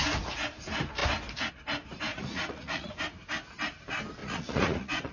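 A dog panting rapidly and steadily, about three quick breaths a second: the heavy panting of a bitch in the first stage of labour.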